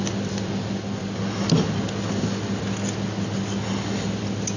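Piston ring being worked off a Ford Cologne 2.9 piston by hand: one sharp metallic click about one and a half seconds in and a couple of light ticks near the end, over a faint steady hum.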